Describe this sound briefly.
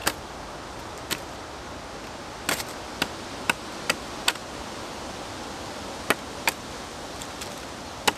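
Carbon-steel bushcraft knife chopping green chestnut wood.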